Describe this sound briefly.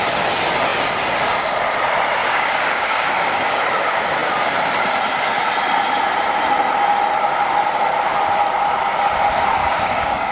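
A freight train of covered box wagons behind a Class 66 diesel passing at speed.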